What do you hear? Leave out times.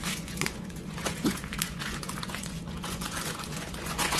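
Plastic wrapper and small bags of diamond-art drills crinkling and rustling steadily as they are squeezed and stuffed back into the wrapper.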